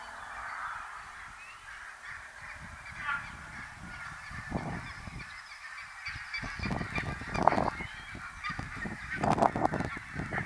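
Geese honking, with scattered calls at first and more frequent ones in the second half, over a low rumble.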